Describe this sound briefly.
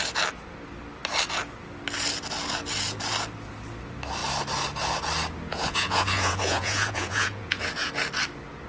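An abrading stone rubbed back and forth along the edge of an obsidian knife blade, a dry scraping in several bouts of quick strokes with short pauses between. The edge is being ground down to even it out before the high points are pressure flaked off.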